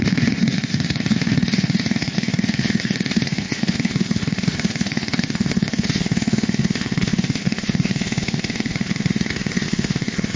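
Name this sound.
motorcycle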